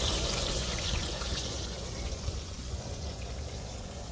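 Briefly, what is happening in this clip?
Herring fillets sizzling and crackling in hot oil in a frying pan as they are turned with wooden tongs.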